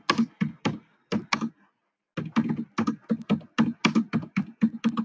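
Typing on a computer keyboard: a run of irregular keystrokes, several a second, with a short pause about two seconds in.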